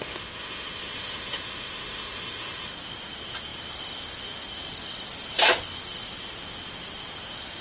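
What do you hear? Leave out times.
Night chorus of crickets and other insects: a steady, rapid, high-pitched trilling.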